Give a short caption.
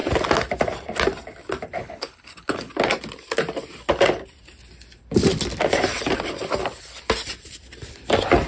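Board-game components being handled: stiff cardboard punchboard sheets and cards rustling and scraping, with light clicks and knocks against the plastic box insert.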